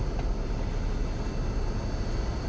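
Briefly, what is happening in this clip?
Cessna 172 single-engine piston airplane's engine and propeller running steadily with air rushing past on final approach, heard from inside the cabin.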